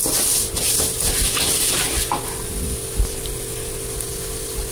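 Coriander seeds being stirred with a wooden spatula in a metal kadai, rustling and scraping over a light sizzle of coconut oil. The stirring eases off about halfway through, leaving the sizzle with an odd crackle of a seed popping, the sign that the seeds are nearly roasted.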